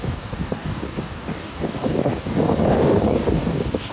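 Wind buffeting the microphone in gusts, louder in the second half, over the wash of surf breaking on the beach.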